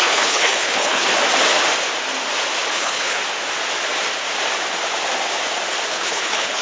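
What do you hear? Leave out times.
Autorack freight cars rolling past at speed.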